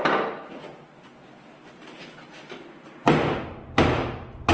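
Hammer blows on the steel sheet metal of a 1990 Dodge pickup's wheel well, straightening out buckling. One blow comes just after the start, then from about three seconds in a steady run of heavy knocks, about one every 0.7 seconds, each with a short ring.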